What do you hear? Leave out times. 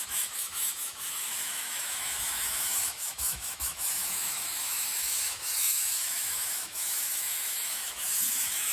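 Hand sanding with an angled drywall sanding sponge, rubbed back and forth over dried joint compound on a drywall butt joint.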